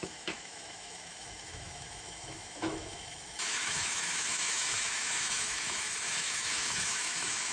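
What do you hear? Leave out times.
Kimchi frying in a pan, sizzling steadily, with a wooden spatula stirring and knocking against it now and then.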